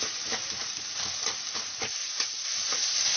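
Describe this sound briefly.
Egg bhurji frying in a kadai.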